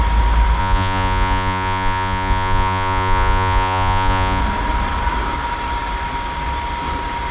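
Low, steady background noise of the recording: a low hum with faint hiss and a thin steady whine, and no distinct events, slowly fading a little.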